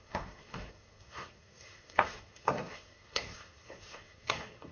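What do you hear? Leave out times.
Sliced onions sizzling in a frying pan while a wooden spatula stirs them and knocks against the pan.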